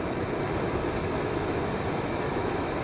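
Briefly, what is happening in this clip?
Steady rushing noise of a solid-fuel model rocket engine's exhaust, even throughout with no beat or pause.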